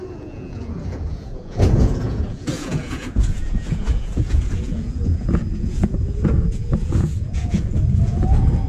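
Inside a moving city tram: low rumble and rattling knocks of the car. From about halfway through, the electric traction motor's whine rises slowly in pitch as the tram gathers speed.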